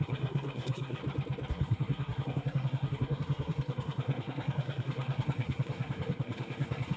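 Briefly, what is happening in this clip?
Engine of a small outrigger boat (bangka) running steadily with a fast, even pulse.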